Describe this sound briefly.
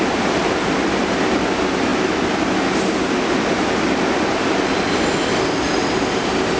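Subway train noise.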